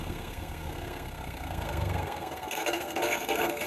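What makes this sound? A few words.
road roller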